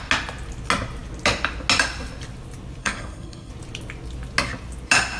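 Metal spoon stirring and mashing soft eggplant mash in a ceramic bowl: irregular clinks and scrapes of the spoon on the bowl, about two a second, with the wet sound of the mash being turned.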